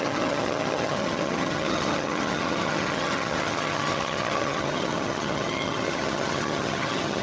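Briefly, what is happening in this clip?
MD 500 helicopter hovering with its suspended tree saw running, giving a steady mix of engine, rotor and saw noise. The tone and balance change abruptly several times.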